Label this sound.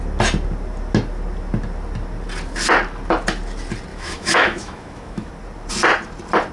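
knife chopping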